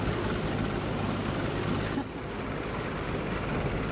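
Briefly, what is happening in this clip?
Boat motor running steadily under way.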